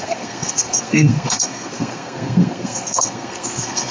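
A few faint, sharp computer mouse clicks, about a second and a half apart, as a file is saved and a folder is opened on the computer.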